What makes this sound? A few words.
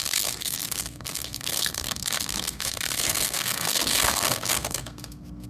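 card wrapper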